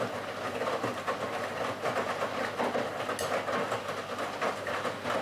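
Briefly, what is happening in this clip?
Bosch Serie 6 WAQ283S1GB front-loading washing machine on its Super Quick 15-minute programme: the drum turns and the laundry tumbles with an irregular swishing clatter.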